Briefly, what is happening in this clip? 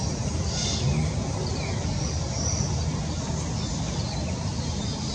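Outdoor ambience: a steady low rumble under short, high bird chirps scattered throughout.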